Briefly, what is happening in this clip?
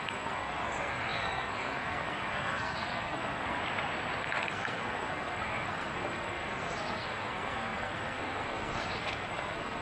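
Steady hiss of outdoor pond ambience picked up by a trail camera's microphone, with a thin constant high tone. Scattered short, faint high chirps come and go throughout, and there are a few brief soft clicks.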